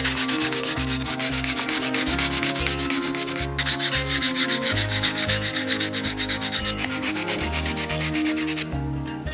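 Sandpaper rubbed by hand over old wood in quick back-and-forth strokes, scouring off the darkened surface. It breaks off briefly about three and a half seconds in and stops about a second before the end.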